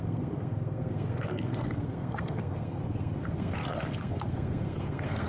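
Water splashing in short bursts, four or five times, the loudest near the end, over a steady low rumble.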